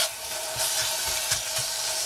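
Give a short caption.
Diced bacon sizzling in oil in a Trangia pan.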